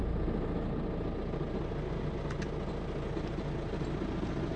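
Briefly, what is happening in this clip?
John Deere tractor's diesel engine running steadily while its rear remote hydraulic outlets are pressure-tested through a gauge.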